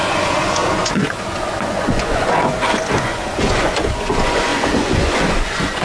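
Knocks and clicks from movement inside a haul truck's cab, over a steady background hum; the loudest knocks come about one and two and a half seconds in.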